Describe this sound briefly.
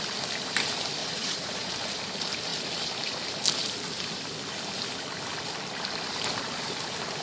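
Garden hose spraying water over a bison's head and back, a steady splash of water running off its coat onto the ground, with a few sharp ticks.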